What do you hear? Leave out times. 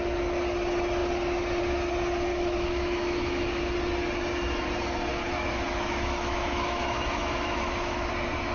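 Lydsto W2 robot vacuum running on a tile floor: a steady suction whir with a constant hum underneath.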